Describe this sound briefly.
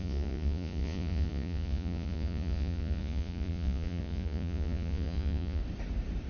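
Freight train's covered hopper cars rolling past: a steady rumble of steel wheels on rail.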